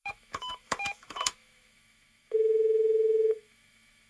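A telephone being dialled: a quick run of about six keypad beeps, then one steady low ringback tone held for about a second as the call rings through.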